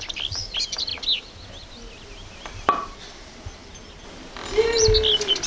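Garden songbirds chirping and singing in quick runs of rising and falling notes, with a single sharp knock about two and a half seconds in. A steady held note comes in near the end.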